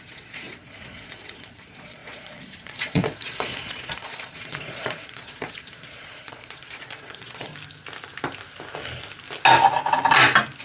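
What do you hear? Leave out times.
Thick toffee mixture cooking in a pan on a gas stove, giving a faint, steady sizzle.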